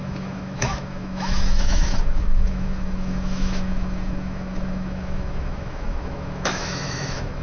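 Black+Decker cordless drill-driver with a T25 Torx bit running in two short bursts about five seconds apart, backing out the under-tray screws, with a click about half a second in and heavy low rumbling of handling around it.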